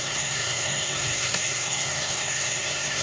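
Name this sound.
water tap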